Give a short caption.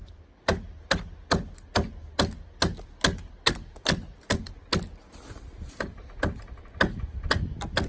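Steel-bladed hand adze chopping into the cedar hull of a dugout canoe.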